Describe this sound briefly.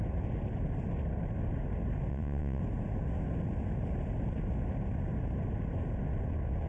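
Car driving on a mountain road: a steady low rumble of engine, tyres and wind, holding even with no sudden events.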